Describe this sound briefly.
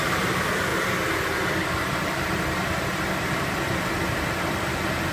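Giardina wood-finishing line (roller coater and UV-curing tunnel) running: a steady machine hum with several motor tones.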